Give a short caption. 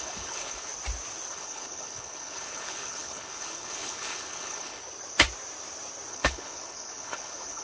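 Insects calling in a steady high-pitched drone.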